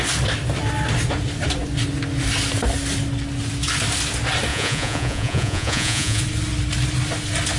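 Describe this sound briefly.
Inside an air-conditioned 3AC economy train coach on the move.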